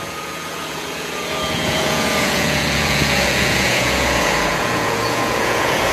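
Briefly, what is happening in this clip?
A car driving past on the street.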